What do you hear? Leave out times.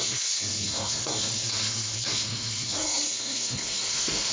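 Sliced sausage and onions sizzling in hot oil in a stainless steel wok while a metal spatula stirs and scrapes them, with frequent sharp clicks of the spatula against the pan.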